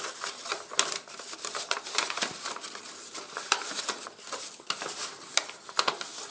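A sheet of 80 g/m² office paper being handled and folded, crinkling and rustling with many irregular light crackles as a folded origami model is opened up and turned inside out.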